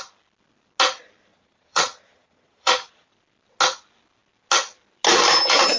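Mechanical pyramid metronome ticking steadily, seven sharp ticks a little under a second apart. About five seconds in, the ticking gives way to a burst of scuffling clatter as a cat swats at the metronome.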